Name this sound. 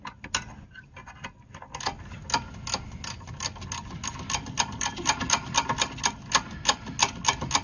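ratchet wrench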